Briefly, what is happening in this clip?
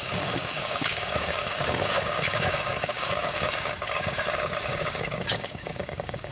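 Camping lantern burning with a faint steady hiss.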